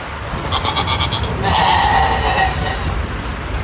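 A goat bleating faintly: one drawn-out bleat about two seconds in, with softer short sounds just before it.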